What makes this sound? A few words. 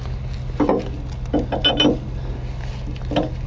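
tow chain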